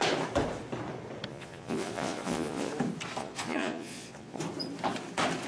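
A string of irregular knocks and thuds from a person hurrying about a room and out through a doorway.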